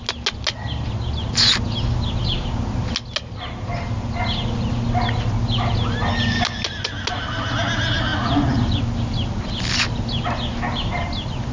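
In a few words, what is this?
horse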